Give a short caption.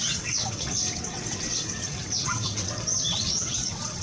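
Small aviary birds chirping: many short, high chirps that drop in pitch, scattered throughout, over the steady trickle of water running down a stone stream channel.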